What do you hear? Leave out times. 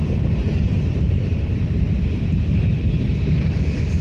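Freight cars of a BNSF manifest train rolling past on the rails, a steady heavy rumble with high wheel-on-rail noise.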